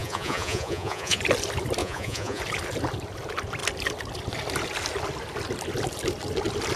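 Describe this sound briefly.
Sea kayak being paddled: double-bladed paddle blades dipping into the sea, giving irregular short splashes and drips over a steady wash of water.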